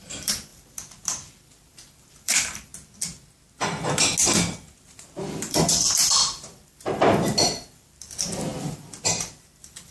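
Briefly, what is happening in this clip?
An Amazon parrot chewing and tearing at leafy branches.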